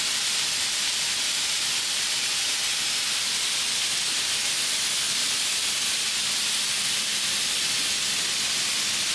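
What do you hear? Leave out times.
CNC plasma cutting machine's torch hissing.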